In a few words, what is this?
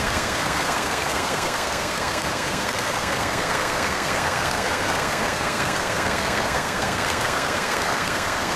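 rain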